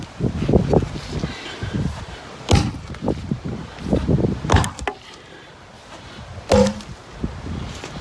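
Axe chopping into an old weathered timber beam on the ground: four sharp strikes about two seconds apart, with shuffling footsteps on grass between them. By the last strike the beam has split in two.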